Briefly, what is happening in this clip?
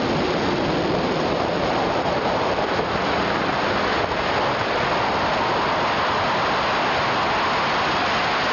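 Steady rush of wind and road noise over an outside-mounted camera on a Porsche 911SC at track speed, with the car's air-cooled flat-six engine faintly rising and falling underneath.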